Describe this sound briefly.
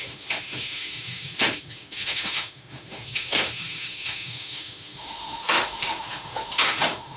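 Hands taping up a model airplane fuselage: masking tape pulled, pressed on and handled.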